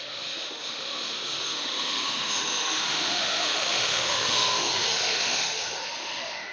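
Twin-engine turboprop airliner on approach to land, passing low overhead. Its engine and propeller noise builds to a peak about two-thirds of the way through and then fades, with a whine that drops in pitch as it goes by.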